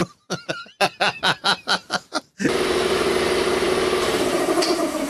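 Garage air compressor running loudly, kicked on by accident. About half a second in it gives way to a short burst of laughing lasting about two seconds. The compressor then runs again and winds down with a falling pitch near the end.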